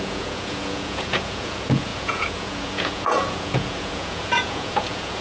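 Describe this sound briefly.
Metal pots and pans knocking and clinking as they are handled and hung up.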